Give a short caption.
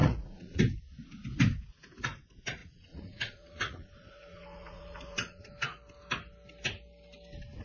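Framing nail gun driving nails into OSB roof sheathing.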